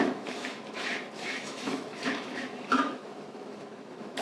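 Steel ladle scraping and stirring dry-roasted peanuts, grated coconut, dried red chillies and spices around an aluminium kadai, a scrape about every half second, easing off after about three seconds. Near the end, a single sharp click as the gas stove knob is turned.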